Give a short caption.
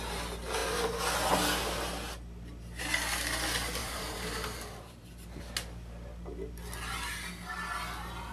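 Drywall knife spreading and scraping joint compound along metal corner bead for a first coat.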